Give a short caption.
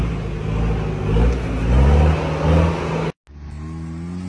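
Jeep Cherokee XJ engines working hard off-road, revving unevenly under load.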